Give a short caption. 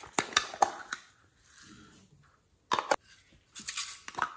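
Small plastic slime tubs being handled, tapped and opened, and their contents tipped into a glass dish.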